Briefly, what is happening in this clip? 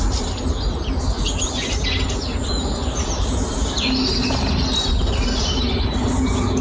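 Small garden birds chirping and twittering faintly, short high calls scattered all through, over a low background rumble.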